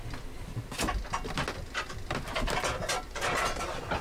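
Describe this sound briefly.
Yanmar marine diesel being started on weak batteries helped by a portable power pack.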